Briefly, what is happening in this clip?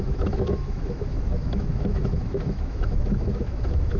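Boat on its trailer being hauled up a paved launch ramp: a steady low rumble with scattered knocks and rattles.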